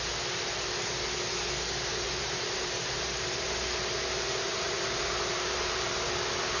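Steady shop room noise: an even hiss with a steady hum underneath, and a second faint hum joining about halfway through.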